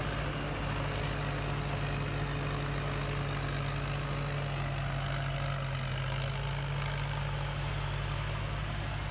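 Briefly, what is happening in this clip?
Tracked rice combine harvester (Sit Charoen build) running under load while cutting and threshing rice.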